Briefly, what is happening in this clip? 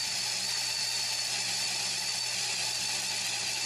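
Cordless drill running steadily at low speed with a constant motor whine, its twist bit boring into inch-thick steel with cutting fluid. The bit is cutting properly and throwing off chips rather than just making heat.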